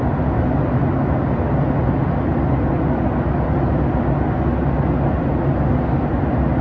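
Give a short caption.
Steady cabin noise inside a Boeing 737 MAX 8 in flight: the hum of its CFM LEAP-1B engines mixed with airflow noise, unchanging in level and pitch.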